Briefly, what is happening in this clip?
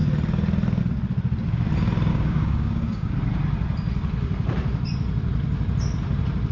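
Small engine of a 150cc mini jeep idling steadily, with scattered light clicks and knocks over it.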